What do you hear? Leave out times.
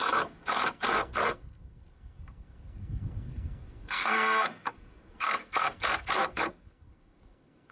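Cordless impact driver driving screws into a wooden board in short trigger bursts.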